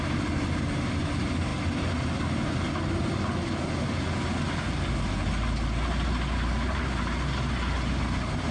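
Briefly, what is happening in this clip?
Heavy machinery running steadily: a Kobelco tracked excavator's diesel engine working as it digs, amid the noise of a gravel-screening plant.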